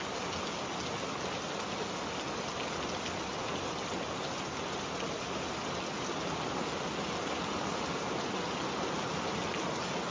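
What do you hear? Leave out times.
Steady rain falling, an even hiss with fine patter of individual drops, unchanging throughout.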